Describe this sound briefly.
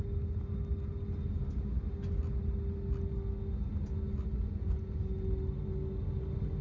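Airliner cabin noise at a window seat over the wing while the jet rolls on the ground after landing: a steady low rumble with a held engine tone that sinks slowly lower as the engines run down toward idle.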